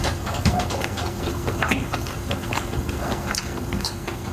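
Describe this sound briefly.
Close-miked chewing and lip-smacking of a person eating grilled chicken: a constant, irregular run of small wet clicks and smacks.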